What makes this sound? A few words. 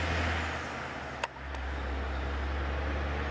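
truck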